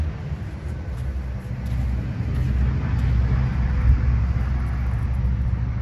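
Wind buffeting the microphone as a low, uneven rumble, loudest in a gust right at the start and then settling to a steadier rumble.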